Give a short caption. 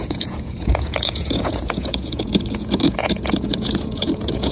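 Irregular small clicks and taps of a steel mounting bracket and bolt being handled and positioned by hand under a car dashboard, among wiring looms.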